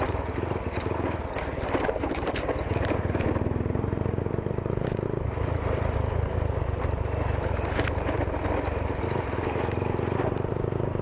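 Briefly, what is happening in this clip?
Hero CBZ Xtreme's single-cylinder engine running as the motorcycle is ridden over a rough dirt track, with clattering and scraping from the bumpy ground.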